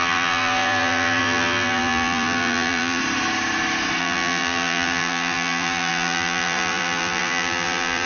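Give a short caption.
Large circular saw blade of a Julun SQC/PC-1200 bridge block cutting machine cutting through a stone block under a water spray.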